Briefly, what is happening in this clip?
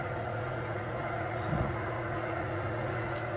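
Litter-Robot Open Air's drive motor humming steadily as the globe turns through its empty cycle.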